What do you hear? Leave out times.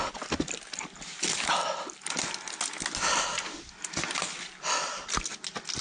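Footsteps crunching irregularly over dry pine needles, twigs and sticks on a forest floor, with sharp snaps and cracks among them.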